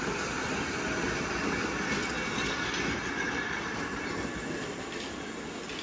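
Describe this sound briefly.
Vintage New York subway train passing close by on the adjacent track.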